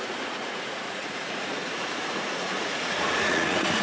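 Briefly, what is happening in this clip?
OO gauge model BR Britannia locomotives and their coaches running on the layout's track: a steady running noise of wheels on rail and electric motors.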